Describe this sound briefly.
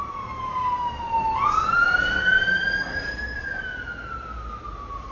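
Emergency vehicle siren in a slow wail.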